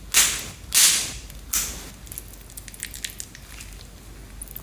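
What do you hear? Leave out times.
Clear slime popping and squelching under a pressed mesh stress ball.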